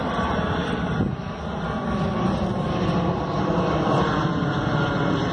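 A jet aircraft flying overhead above low cloud. Its engines make a steady, continuous rumble that grows slightly louder near the end.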